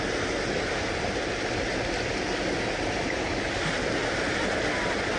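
Small waves of the calm Mediterranean washing onto the shore: a steady, even wash of surf.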